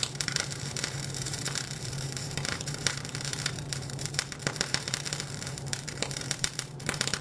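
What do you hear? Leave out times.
Electric arc welding on steel: the arc's continuous crackling sizzle over a steady low hum.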